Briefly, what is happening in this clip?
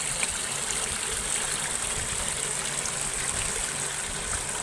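Nutrient water trickling steadily out of the ends of hydroponic lettuce channels and splashing into the return gutter below, with a steady high-pitched hiss over it.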